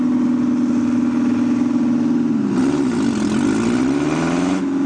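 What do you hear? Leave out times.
Engine of a cut-down, roofless VW Golf revving hard.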